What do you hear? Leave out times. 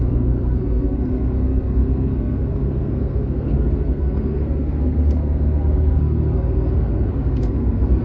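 Steady low rumble inside a truck cabin, with a faint hiss from a Yaesu FTM-400 radio's speaker as it sits open on the ISS downlink between transmissions.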